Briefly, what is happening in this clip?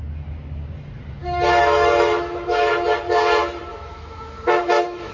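Diesel passenger train approaching with a low engine drone.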